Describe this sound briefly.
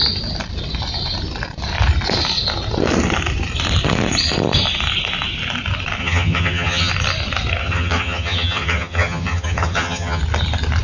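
Small birds chirping now and then in short high calls.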